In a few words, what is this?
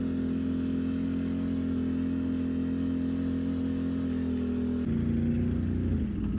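ATV engine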